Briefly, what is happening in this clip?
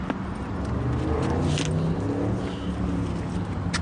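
A car's power liftgate motor running with a steady hum that rises briefly in pitch.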